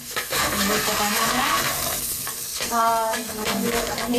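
Butter sizzling and foaming as it melts in a metal pot, stirred with a metal spoon that scrapes and clicks against the pot.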